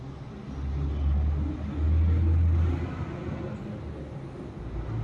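A low rumble that swells about a second in, peaks around two to three seconds, and swells again near the end.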